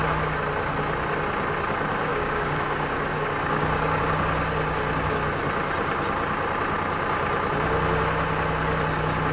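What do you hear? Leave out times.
Torpedo TD 55 tractor's diesel engine running steadily as the tractor drives in four-wheel drive through wet snow.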